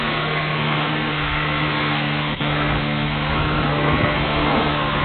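Distant Buran snowmobile engine running at a steady pitch, a constant hum, with a brief click about halfway through.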